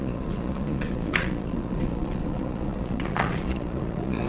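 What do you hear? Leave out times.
Scattered light clinks and taps of plates and utensils being handled.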